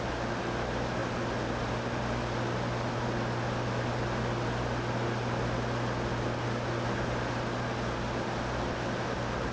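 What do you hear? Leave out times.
Steady rush of water flowing through a laboratory scale model of a vortex drop structure and its pipes, with a constant low hum.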